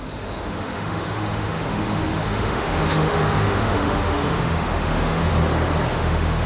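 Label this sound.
car engine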